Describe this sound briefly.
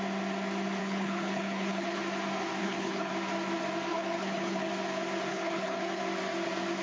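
Electric hand blender running flat out, its blade held at the bottom of a tall beaker to emulsify garlic, milk and sunflower oil into alioli: a loud, steady motor hum at an unchanging pitch.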